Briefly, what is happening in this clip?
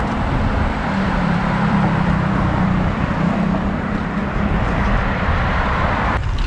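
Wind rushing over a bike-mounted camera microphone while cycling along a road, with passing car traffic.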